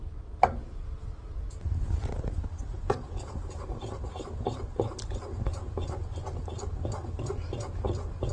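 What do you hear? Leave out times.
A spoon stirring thick, milky fudge mixture in a stainless steel pan.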